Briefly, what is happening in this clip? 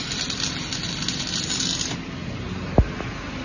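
Stick welding on a steel drive shaft tube, joining the repaired shaft.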